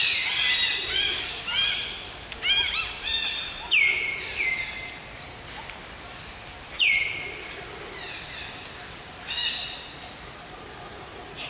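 Wild birds calling: many short, sharp, downward-sweeping whistled calls, overlapping at first, with two louder single calls about four and seven seconds in, then thinning out near the end.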